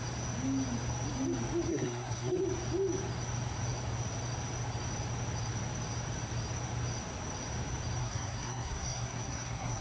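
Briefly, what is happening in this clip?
An owl hooting in three bouts of several short hoots each, the notes stepping between a higher and a lower pitch, over a steady high-pitched insect trill.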